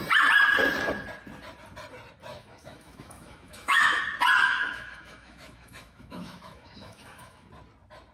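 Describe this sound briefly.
Dogs barking in rough play.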